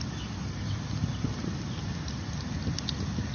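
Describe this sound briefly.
Oil sizzling and popping around pieces of potato bread shallow-frying in a pan, over a low steady rumble.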